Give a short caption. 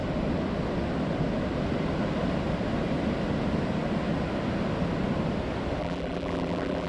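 Pacific Ocean surf breaking offshore and washing up a sandy beach: a continuous rushing wash of waves.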